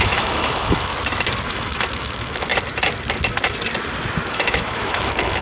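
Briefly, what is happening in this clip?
Bicycle rattling and knocking as it rolls over a paved path, with a low rumble and many irregular sharp clicks from bumps.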